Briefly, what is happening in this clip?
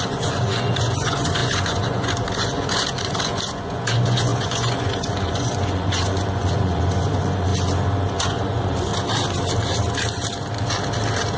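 Crepe paper rustling and crinkling in irregular small crackles as hands bend paper flowers and leaves on a wire stem, over a faint steady hum.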